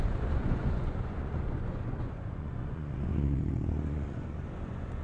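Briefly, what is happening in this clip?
Riding a motorcycle: wind rushing over the microphone, with the motorcycle's engine and tyre noise underneath.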